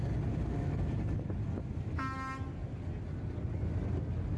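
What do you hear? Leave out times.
Steady low rumble of vehicle engines running.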